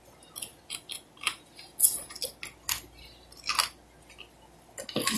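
Close-miked chewing of a breaded fried chicken wing: irregular small crunches and mouth smacks, a few each second, with a longer, louder bout near the end.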